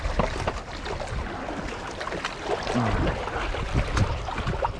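Wind buffeting the microphone and river water lapping against shoreline rocks, with scattered short clicks and knocks as a sturgeon is carried down over the stones to be released.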